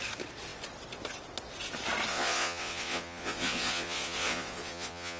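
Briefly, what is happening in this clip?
Close-up rustling and scuffling as gear is handled and pulled out of a log shelter, a rolled foam sleeping mat among it. Scattered sharp knocks and clicks, with a few shuffling steps on the forest floor.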